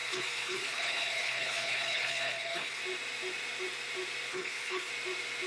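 3D printer at work: its stepper motors give a short whine that repeats about three times a second as the head traces a row of identical round holes. About half a second in, a single steady higher tone replaces the repeats for about two seconds before they resume, all over a steady hum.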